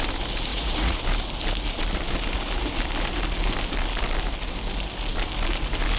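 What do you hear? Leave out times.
Riding noise from a Gary Fisher Tassajara mountain bike picked up by a camera taped to its handlebars: wind rumbling on the microphone, tyre hiss and a steady clatter of small rattles over rough pavement.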